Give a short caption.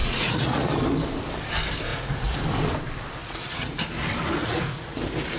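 Barley koji and coarse salt being stirred together by gloved hands and a scoop, a dry grainy rustling and crunching that swells and fades.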